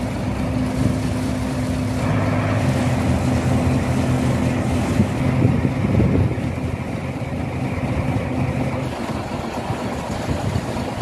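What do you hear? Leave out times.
Diesel engines of a truck-mounted crane and a concrete mixer truck running steadily.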